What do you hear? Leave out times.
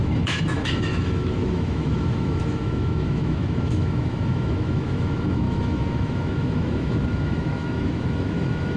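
Kintetsu 8000-series electric train heard from inside the car while running: a steady wheel-and-rail rumble with a thin traction-motor whine that climbs slowly in pitch as the train gathers speed.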